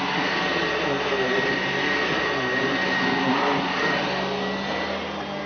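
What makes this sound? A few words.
vacuum cleaner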